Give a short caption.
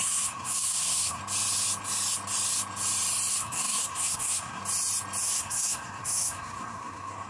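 Siphon-feed airbrush spraying acrylic paint, hissing in many short spurts as the trigger is pulled and released, over the steady hum of its air compressor.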